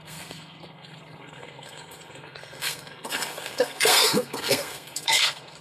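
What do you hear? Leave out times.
Metal spoon stirring and scraping mutton curry around a metal wok.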